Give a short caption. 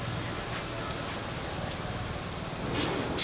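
Irizar i8 coach's diesel engine running with a steady low rumble.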